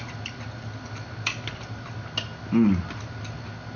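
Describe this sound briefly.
Close-up mouth sounds of eating rotisserie chicken: irregular wet smacks and clicks of chewing.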